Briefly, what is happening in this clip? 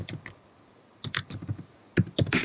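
Typing on a computer keyboard: quick runs of keystroke clicks in short bursts with pauses between them.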